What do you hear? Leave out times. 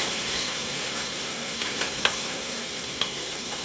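Chopped vegetables sautéing in olive oil in a stainless steel stockpot, sizzling steadily as they are stirred with a wooden spoon.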